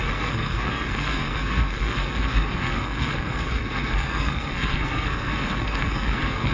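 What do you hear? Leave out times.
Steady wind rush on a jockey's helmet-camera microphone as a racehorse gallops at workout speed on a dirt track. Two sharp clicks come late on.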